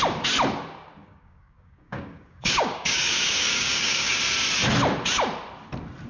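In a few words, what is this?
air drill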